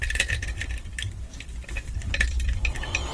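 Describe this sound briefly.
Lock pick clicking and scraping against the pins in the keyway of a brass Yale pin-tumbler cylinder.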